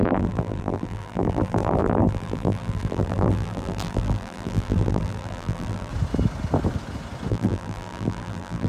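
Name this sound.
wind noise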